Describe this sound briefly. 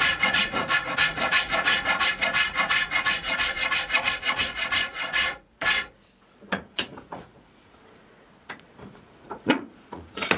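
Hand file worked in quick, rapid strokes over a buffalo horn stick handle held in a vise, in three long spells. Between the spells come scattered knocks and clatter as the tools and the work are handled.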